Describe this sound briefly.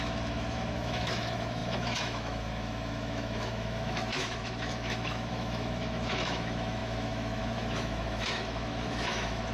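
Mini excavator's diesel engine running steadily as it digs.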